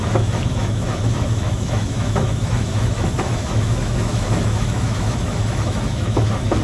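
HydroSpray Rainmaker touch-free car wash spraying water over the car, heard from inside the cabin: a steady hiss and patter of spray on the body and glass over a constant low hum.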